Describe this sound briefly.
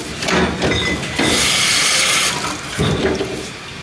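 Steam wands of an Astoria Rapallo lever espresso machine being opened to blow off steam.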